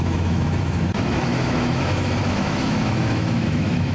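Converted coach bus's diesel engine running steadily under way, heard from inside the driver's cab as a low, even drone with road noise. About a second in the sound shifts slightly where the footage cuts.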